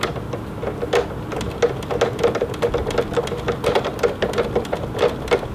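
A hand screwdriver turning the bottom-cover screws into a Singer Heavy Duty sewing machine's base: a quick, irregular run of small clicks and scrapes, several a second.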